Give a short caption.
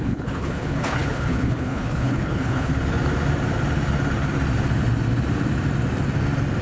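Motorcycle engine running close up as the bike is ridden, heard from a camera mounted on the bike.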